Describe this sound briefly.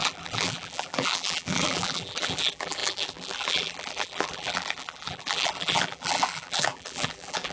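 Cardboard box and zip-lock plastic bags of small 3D-printed track links being handled: irregular rustling and crinkling with light clicks.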